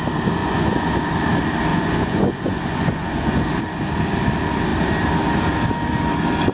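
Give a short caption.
John Deere 1600 Turbo wide area mower's 57 hp turbo diesel running steadily as the mower drives across grass with its three cutting decks down, a steady high whine sitting over the engine.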